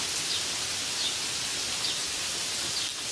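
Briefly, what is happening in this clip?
Steady rain falling on grapevine leaves, with scattered sharper taps of single drops.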